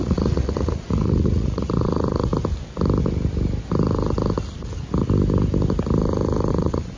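Domestic cat purring close to the microphone: a steady rumble that swells and eases with each breath in and out, about once a second.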